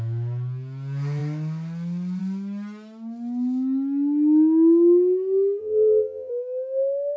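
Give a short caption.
Microlab M-700U 2.1 PC speakers playing a sine-sweep test tone that glides steadily upward, from deep bass to a high whistle.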